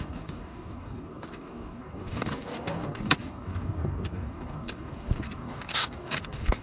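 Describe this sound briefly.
Plywood bed panels and a metal hinge strip being handled and fitted: irregular knocks, taps and scrapes of wood and metal.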